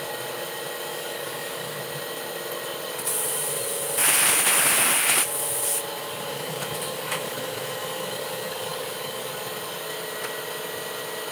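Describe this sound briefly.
Compressed-air blow gun hissing in bursts as CVT parts of a scooter are blown clean of cleaning gasoline.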